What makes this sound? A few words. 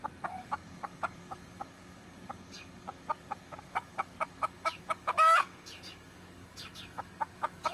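chicken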